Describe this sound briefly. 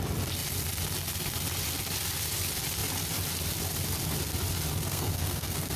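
Sliced onions and green chillies sizzling in hot oil in a frying pan while being stirred with a spatula, over a steady low hum.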